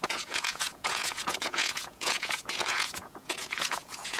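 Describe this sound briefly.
A cardboard parcel of building-brick parts being opened and unpacked by hand: packing tearing, plastic parts bags crinkling and rustling, and scattered sharp clicks and taps.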